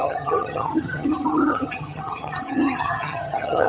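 Small fountain jets in a tiled pool bubbling and gurgling.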